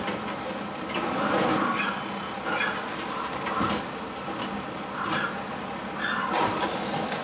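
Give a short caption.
Mack automated side-loader garbage truck running while its hydraulic arm lifts a wheeled trash cart and tips it into the hopper, with several sharp knocks and clanks of the cart and arm.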